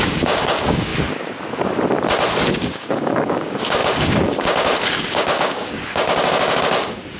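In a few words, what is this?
gun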